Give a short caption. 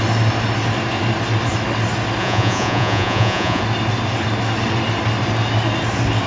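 TECO MP29FH portable air conditioner running on its highest setting: a steady rush of air with a constant low hum, a bit loud.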